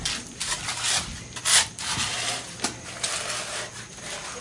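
Shovel digging into soil: a run of irregular scrapes and crunches with a few sharp clicks, the loudest scrape about one and a half seconds in.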